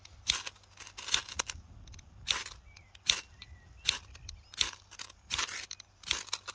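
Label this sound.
campfire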